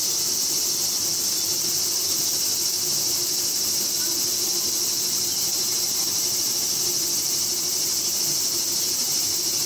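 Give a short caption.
A steady chorus of insects: an even, high-pitched buzz that does not let up, with a faint low hum underneath.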